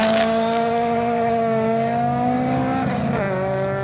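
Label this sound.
race car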